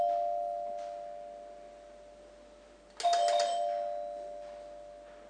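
A doorbell chime rings twice, about three seconds apart. Each ring is a pair of close notes that start sharply and fade slowly over a few seconds.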